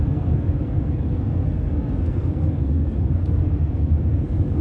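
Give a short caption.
Steady low rumble of tyre and engine noise, heard from inside a car cruising through a road tunnel.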